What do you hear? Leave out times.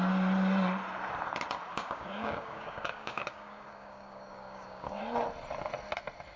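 Mercedes-AMG GT53's turbocharged 3.0-litre inline-six through a Fi valvetronic catback exhaust with its valves open, accelerating hard away.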